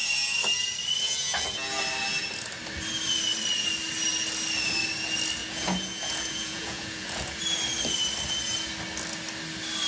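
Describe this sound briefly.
Ratchet wrench clicking as the bolt through a leaf spring's front eye is worked tight.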